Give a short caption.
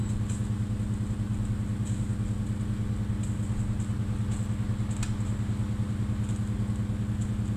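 Steady low mechanical hum, with faint crackling and ticking from eggs frying in a pan.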